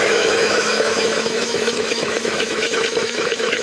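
Stick blender running steadily in a tall jug, blitzing the egg base for a whole-egg mayonnaise: a steady motor hum with the churning of the thick mixture.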